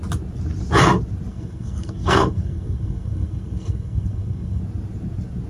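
Two short puffs of breath, about a second and a half apart, over faint small clicks of handling.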